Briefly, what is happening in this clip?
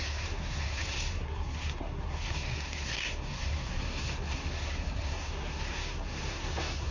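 Irregular gritty scraping and rubbing in short bursts, over a steady low rumble.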